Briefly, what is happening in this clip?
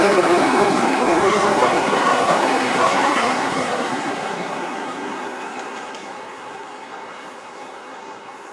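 Electric commuter trains passing on overhead-wired tracks.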